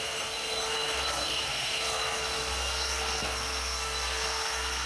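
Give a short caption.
Stick vacuum cleaner running steadily as it is pushed over carpet, a constant motor whine over the rush of air.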